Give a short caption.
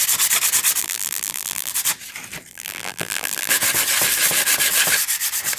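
Wooden lantern parts being hand-sanded with sandpaper: a steady scratchy hiss of rapid back-and-forth rubbing strokes, stopping briefly a few times.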